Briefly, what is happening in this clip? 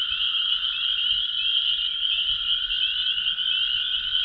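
Spring frog chorus: a dense, steady high peeping of spring peepers, with toads giving a long, steady lower trill underneath.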